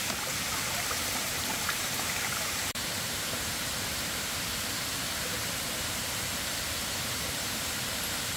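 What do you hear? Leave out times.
Steady rush of a shallow mountain stream.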